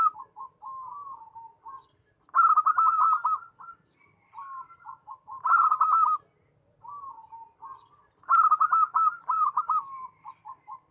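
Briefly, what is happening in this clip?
Zebra dove (perkutut) cooing.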